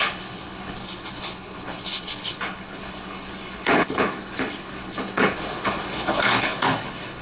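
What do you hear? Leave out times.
Kitchen utensils and dishes knocking and clinking during food preparation, with one short ringing metal clink.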